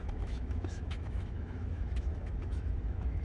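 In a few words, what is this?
boxing gloves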